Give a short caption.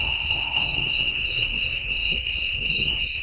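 A steady chorus of insects trilling, several high continuous tones layered with a rapidly pulsing chirp.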